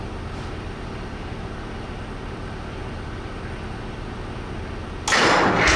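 GM Detroit Diesel 1-71 single-cylinder two-stroke diesel on a cold start without ether, making a steady low engine rumble. Near the end a sudden, much louder sound cuts in with a quick regular beat.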